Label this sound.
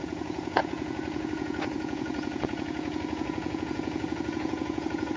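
walking tractor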